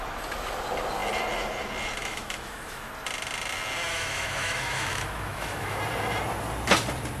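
A steady low rumble, with a house's front door shutting in one sharp knock about six and a half seconds in.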